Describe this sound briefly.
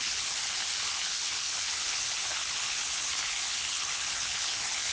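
Ribeye and roast beef sizzling on the grill grate of a Ninja Woodfire outdoor grill.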